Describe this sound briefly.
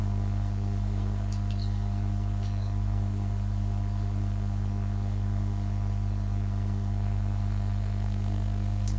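Steady low electrical hum, like mains hum.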